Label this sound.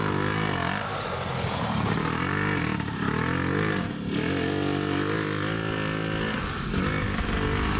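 RC truck engine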